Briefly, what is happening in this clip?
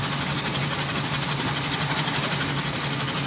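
Burrell steam traction engine running steadily as it travels along the road, heard close up from on board: a continuous mechanical running noise with no pauses or changes.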